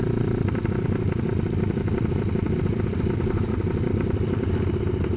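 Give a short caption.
Motorcycle engine running steadily at a constant speed, with no revving.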